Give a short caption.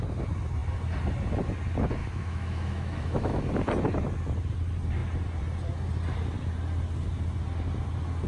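Steady low engine hum of a moving vehicle, with irregular gusts of wind buffeting the microphone.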